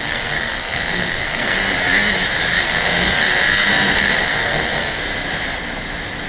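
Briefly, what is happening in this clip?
Motocross bike engine running under load while riding, heard through a helmet camera with steady wind rush over the microphone.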